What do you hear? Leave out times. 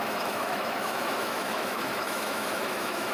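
Vertical milling machine with an end mill cutting a V bevel along a metal blade edge: a steady, dense cutting noise at an even level.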